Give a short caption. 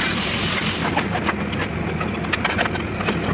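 Steady welding-workshop noise: a continuous machine hum with irregular crackles and clatter.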